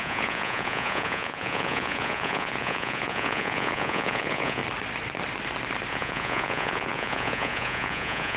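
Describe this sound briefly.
Steady rain falling on wet pavement and surroundings, a constant hiss made of many small drop hits.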